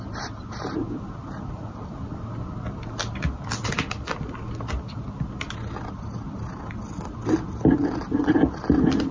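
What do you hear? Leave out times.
Kitten licking at a small ceramic bowl held in a hand: faint, irregular wet mouth clicks.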